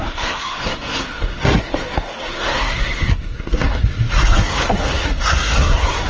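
Baitcasting reel and line being handled after a cast: scattered clicks and rasping, with one sharper crackle about a second in.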